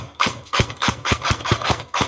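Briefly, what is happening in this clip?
Airsoft gunfire.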